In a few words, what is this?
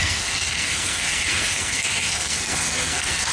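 bird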